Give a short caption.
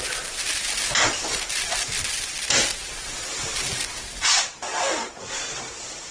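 Footsteps climbing a staircase.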